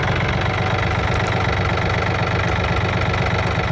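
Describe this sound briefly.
Yanmar F-180 compact tractor's three-cylinder diesel engine running steadily as the tractor drives over the ground.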